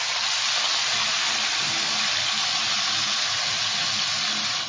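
Blended chili, turmeric, garlic and shallot paste sizzling hard in hot oil in a wok, just after it is poured in. The start of frying the spice paste. The loud steady sizzle drops away abruptly near the end.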